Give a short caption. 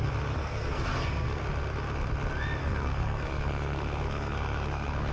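Honda Beat scooter's single-cylinder engine running at a steady cruise, heard from the rider's seat as a steady low hum mixed with wind and road noise.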